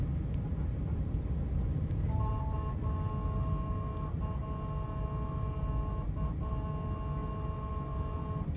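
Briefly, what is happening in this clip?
A vehicle horn held in long steady blasts.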